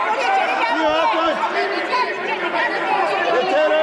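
Many voices talking and shouting over one another at once: the uproar of members in a parliamentary chamber.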